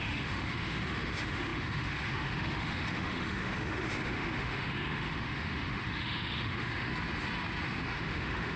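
Roadside traffic noise: a steady rumble of passing vehicles, with a few faint clicks.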